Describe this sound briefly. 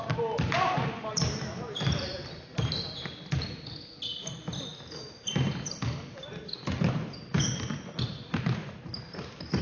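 A basketball game heard in an echoing sports hall: the ball dribbled on the wooden court, trainers squeaking, and players shouting to each other.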